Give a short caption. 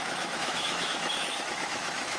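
Motor-driven sugarcane juice crusher running steadily, its ribbed steel rollers turned by a belt and pulley as cane is fed through and pressed, with a fast, even mechanical chatter.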